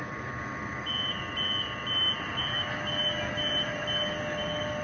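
Door warning beeps from a Sydney Trains double-deck electric train at the platform: a steady series of short high beeps, about two a second, starting about a second in, signalling that the doors are about to close. Under them runs the steady electrical hum of the standing train.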